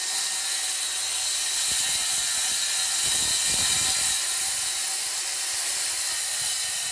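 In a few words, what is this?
circular saw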